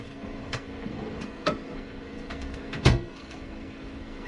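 Microwave oven running with a steady hum, with several knocks and clicks from galley cupboards or doors, the loudest about three seconds in, and a short high beep near the end.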